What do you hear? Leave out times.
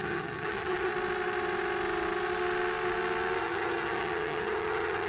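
Electric motors and propellers of an FPV quadcopter whining steadily, several close tones weaving together, the pitch dipping and rising again a few times as the throttle changes.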